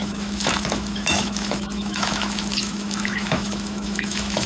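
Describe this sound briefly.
Metal fork clinking and scraping against a glass mixing bowl while stirring a thick, mayonnaise-dressed pasta and chicken salad, in irregular strokes with a few wet squishing sounds. A steady low hum runs underneath.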